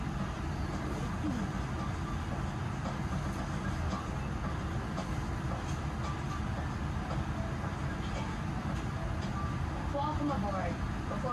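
Steady low rumble inside a Boeing 787-9 airliner cabin, the air-conditioning and aircraft systems running, with a faint voice near the end.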